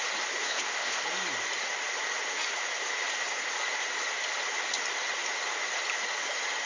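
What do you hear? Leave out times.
Steady rushing of a stream, with a constant high whine over it and a few faint ticks.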